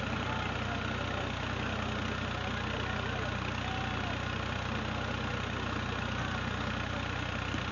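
A steady low hum runs throughout, with faint scattered voices from the crowd.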